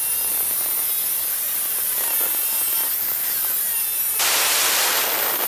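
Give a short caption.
Handheld electric marble cutter with a diamond blade cutting a wet stone slab: a steady motor whine with a grinding hiss that swells several times as the blade bites deeper.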